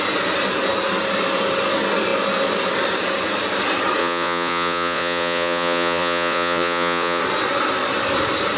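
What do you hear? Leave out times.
Hoover FloorMate Edge hard-floor wet cleaner running steadily with its suction motor on, pushed over wet tile as it scrubs and sucks up the cleaning solution.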